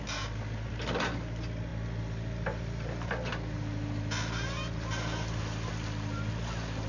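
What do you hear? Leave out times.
Hitachi Zaxis 50U mini excavator's diesel engine running steadily as the machine works in mud.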